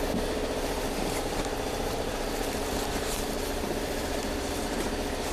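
Steady hum of an idling engine, with a few faint rustles and crinkles of plastic wrap and cardboard as hands dig through a clutch kit's packaging.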